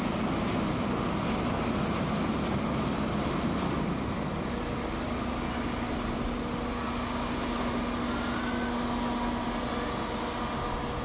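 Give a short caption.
Large car ferry's engines and machinery running: a steady low rumble with a humming tone that drops out and comes back several times.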